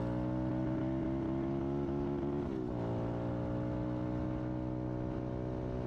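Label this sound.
motorcycle engine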